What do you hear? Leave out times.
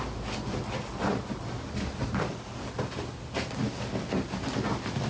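A dog digging and pawing at a fabric dog bed: irregular scratching and rustling with soft thumps of paws on the cushion.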